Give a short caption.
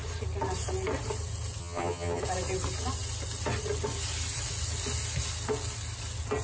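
Fried chicken pieces sizzling as a wooden spatula stirs and tosses them through chilli-garlic masala in a non-stick pan, with scattered sharp knocks of the spatula against the pan.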